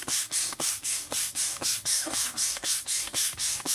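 Hand pump inflating the first chamber of an Intex Challenger K2 inflatable kayak, worked in quick, even strokes, each a short hiss of air, about five a second. The chamber is about 90% full.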